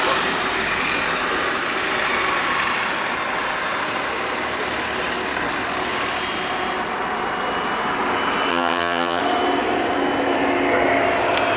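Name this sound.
jet aircraft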